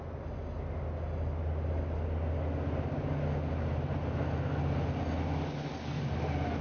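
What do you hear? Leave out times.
Diesel-hauled passenger train with bilevel coaches approaching and passing close. A low, steady engine drone grows louder.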